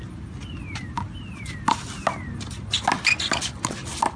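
One-wall handball rally: a small rubber ball smacked by gloved hands, slapping the concrete wall and bouncing on the court, in a quick run of sharp smacks from about one and a half seconds in. Before that, four short falling whistles.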